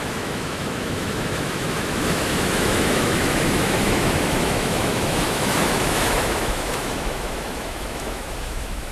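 Ocean surf washing onto a sandy beach: a steady rush of breaking waves that swells about one and a half seconds in and eases off after the middle.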